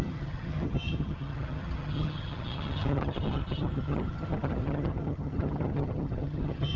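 Road traffic: a steady heavy rumble of vehicle engines and tyres, broken by short high-pitched beeps about a second in, a run of them between about two and three and a half seconds, and again near the end.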